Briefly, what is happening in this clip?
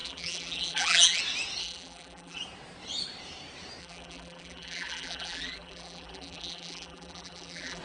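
Rainbow lorikeets calling in short bursts, with scattered calls throughout.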